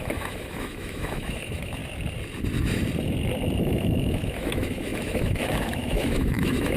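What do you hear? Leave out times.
Mountain bike riding fast down a dirt trail: tyres rolling over the ground with the bike rattling over bumps, and a few sharp knocks.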